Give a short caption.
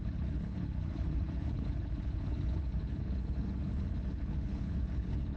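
ATV engine running steadily at low revs, a constant low drone.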